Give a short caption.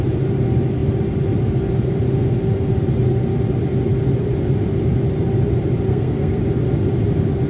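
Boeing 777-300ER cabin noise during the climb after take-off: a steady low rumble from the GE90 engines and the airflow, heard from inside the cabin, with faint steady whining tones above it.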